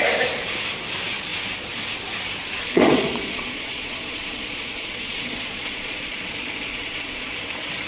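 Food sizzling in a hot wok, a steady hiss that slowly fades. About two and a half seconds in comes a single sharp knock, the wok being set down on the hob.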